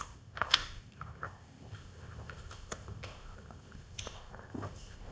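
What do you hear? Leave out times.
Irregular light clicks and taps of small bolts and acrylic panels knocking together as the bolts are worked through holes in the stacked acrylic, spacers and circuit board.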